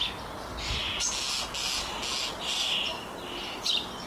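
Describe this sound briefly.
Common starling nestling close to fledging, begging for food from the nest box.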